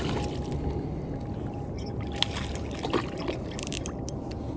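A hooked rainbow trout splashing at the surface close to the bank, with scattered clicks over a steady low rumble.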